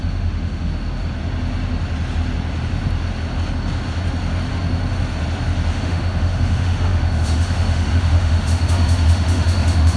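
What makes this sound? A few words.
freight train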